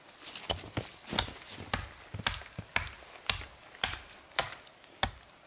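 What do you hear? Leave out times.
Hatchet chopping into the trunk of a small standing tree.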